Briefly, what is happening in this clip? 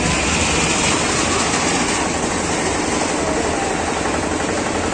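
Steady, loud fairground din: a machine-like rumble from engines running the rides, mixed with the noise of a large crowd, with no single voice standing out.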